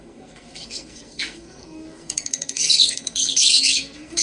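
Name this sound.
lovebird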